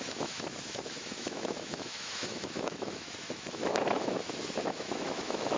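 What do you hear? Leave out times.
Gusty thunderstorm wind buffeting the microphone in uneven rushes.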